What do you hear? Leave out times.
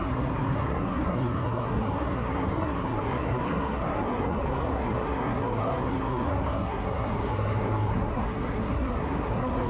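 City road traffic: a steady wash of car engines and passing vehicles with a low rumble, heard from a moving bicycle.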